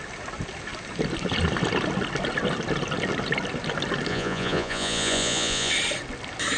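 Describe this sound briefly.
Scuba diver breathing through a regulator underwater.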